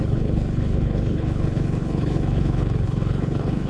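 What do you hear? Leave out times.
Small motorcycle engine running at a steady pace while riding, one even engine note throughout.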